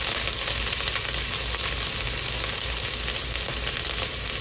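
Ground beef and dry Rice-A-Roni toasting in a pot, sizzling steadily with a few sharp crackles.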